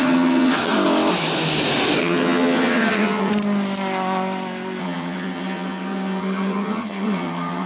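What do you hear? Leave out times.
Rally car engine revving hard through the gears, its pitch climbing and dropping again and again with each shift and lift.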